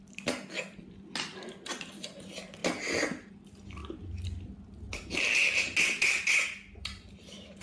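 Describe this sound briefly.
Close-up eating sounds of snails in curry with rice, eaten by hand: a string of short wet mouth noises and chewing.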